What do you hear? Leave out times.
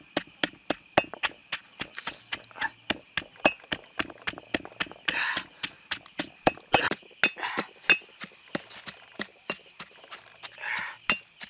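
Stone pestle pounding chilies, garlic and salt in a granite mortar.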